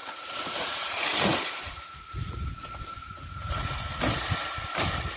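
A machete chopping through the thick stalks of Capiaçu elephant grass at the base of the clump: four sharp strikes, one about a second in and three more about a second apart near the end, with leaves and stalks rustling between them.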